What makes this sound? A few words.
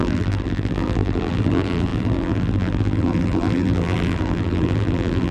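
motorcycle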